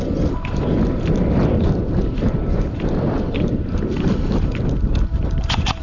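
Wind buffeting a body-worn camera's microphone during a run across grass, with scattered knocks from footfalls and gear. Near the end a steady tone sets in, then a fast even run of sharp clicks, about seven a second.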